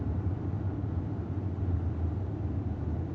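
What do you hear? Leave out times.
Steady low drone of a car cabin on the move: engine and tyre-on-road noise with no sudden events.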